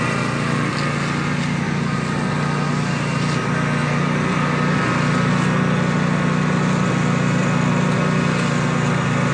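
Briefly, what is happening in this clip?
Cub Cadet zero-turn riding mower's engine running steadily while mowing tall grass.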